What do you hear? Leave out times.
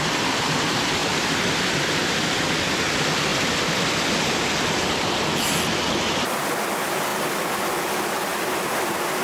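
Mountain stream rushing over small cascades between boulders: a steady rush of white water, close by.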